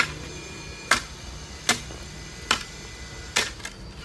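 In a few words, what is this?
bamboo pole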